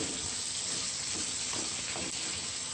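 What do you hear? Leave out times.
Pineapple in barbecue sauce sizzling in a pot while it is stirred.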